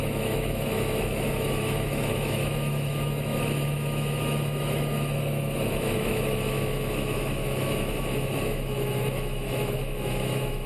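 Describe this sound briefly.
Kubota M8540 tractor's four-cylinder turbo diesel running steadily under load as it drives a front snowblower, heard from inside the cab. The engine note shifts in pitch a little now and then.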